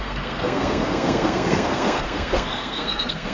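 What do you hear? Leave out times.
Sea waves washing against shore rocks, with wind buffeting the microphone.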